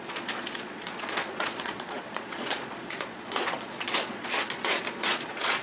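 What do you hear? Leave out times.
Thin wooden kindling sticks clicking and snapping in the hands.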